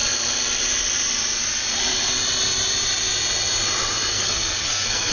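Bao Niu HC629W small folding quadcopter in flight, its brushed motors and propellers giving a steady buzz that grows a little louder about two seconds in.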